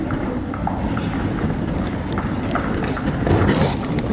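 Hard-soled dance shoes clicking in scattered steps on a hard floor over a steady low background hum, the clicks coming thicker near the end.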